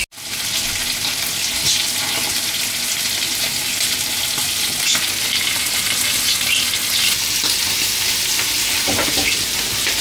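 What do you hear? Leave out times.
Chicken frying in a saj pan, sizzling steadily.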